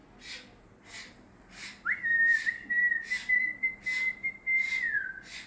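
One long whistled note, held steady for about three seconds, starting with a quick upward slide and falling away at the end. Under it a faint hiss pulses about three times every two seconds.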